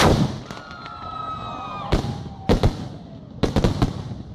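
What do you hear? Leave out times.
Aerial firework shells bursting overhead: about a dozen sharp bangs in irregular quick clusters.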